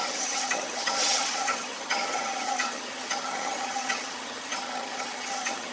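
Small low-temperature Stirling engine on a cup of hot water, turning over with faint, irregular ticks and short squeaks from its dry, unlubricated piston and flywheel linkage. The sounds thin out toward the end, as it is not yet warm enough to run properly.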